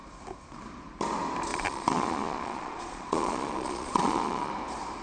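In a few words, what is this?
tennis racket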